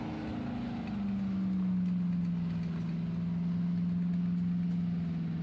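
Stuck truck's engine revved hard and held at high revs while the driver tries to drive it out of the mud. Its steady tone drops slightly and gets louder about a second in, then holds.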